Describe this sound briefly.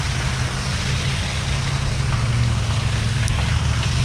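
Wind buffeting the microphone: an uneven low rumble with a hiss above it.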